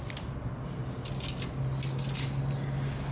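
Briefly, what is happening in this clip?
Grey plastic model-kit sprues and their packaging being handled.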